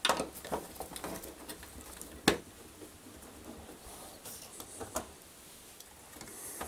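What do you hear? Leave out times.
A screwdriver undoing the screws that hold a tumble dryer heater to the sheet-metal back panel, and the heater being lifted off. There are a few scattered light clicks and knocks.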